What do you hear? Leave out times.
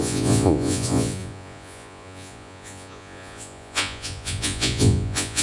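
Stone roller rolled back and forth on a flat stone grinding slab, scraping in rhythmic strokes as it crushes curry leaves, green chilli, shallots and grated coconut into a coarse paste.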